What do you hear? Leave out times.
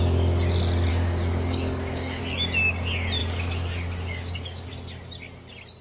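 Small birds chirping over a steady low droning hum.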